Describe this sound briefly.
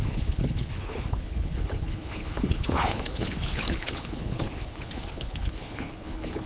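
Wind buffeting the microphone and choppy water lapping against a plastic fishing kayak's hull, with scattered small clicks and knocks of handling.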